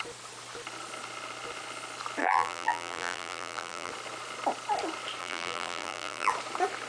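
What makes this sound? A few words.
puppy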